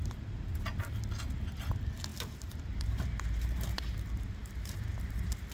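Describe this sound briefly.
Wood fire crackling in a fire pit.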